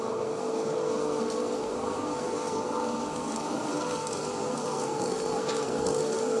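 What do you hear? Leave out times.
Steady hum of an electric motor running in a blacksmith's workshop: one constant mid-pitched tone over an even rushing noise, with no hammer blows.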